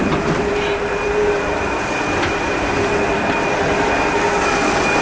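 Steady mechanical hum and rumble with a constant high whine running through it.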